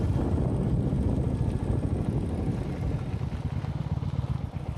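Motorcycle riding, its engine running under rushing wind noise on the microphone, growing quieter from about two seconds in as the bike slows to a stop.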